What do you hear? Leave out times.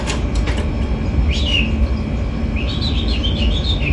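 A caged goldfinch × African canary hybrid calling softly.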